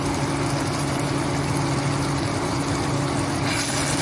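Induction cooktop humming steadily under a pan of watery curry simmering and steaming. A louder hiss comes in about three and a half seconds in.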